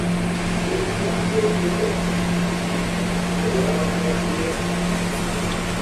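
Steady mechanical hum of a running appliance or fan, with a low drone that holds one pitch.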